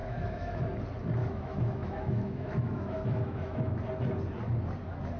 Calçadão de Londrina: Taikos e capoeira - Taikos e capoeira / Taikos and capoeira
Panorama sonoro: grupo com cerca de 20 pessoas realizava uma apresentação de capoeira nas proximidades da Praça Marechal Floriano Peixoto com instrumentos típicos como berimbaus, pandeiros e atabaque. Em outra quadra do Calçadão, próximo à Praça Gabriel Martins, diversos grupos de descendentes de japoneses apresentavam músicas tradicionais com instrumentos típicos, como taikos, em memória dos ataques nucleares sofridos pelo Japão no fim da Segunda Guerra Mundial.
Sound panorama: group with about 20 people performed a presentation of capoeira in the vicinity of the Marechal Floriano Peixoto Square with typical instruments such as berimbaus, tambourines and atabaque. in another block of the boardwalk, next to Gabriel Martins Square, several groups of descendants of japanese presented traditional songs with typical instruments, like taikos, in memory of the nuclear attacks suffered by Japan at the end of World War II.
- Centro, Londrina - PR, Brazil, 6 August, 10:15